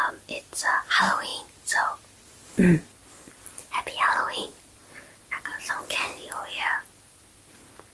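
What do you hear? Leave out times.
Close-mic'd whispering.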